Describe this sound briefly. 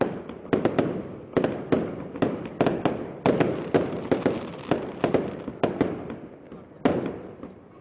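Aerial fireworks display.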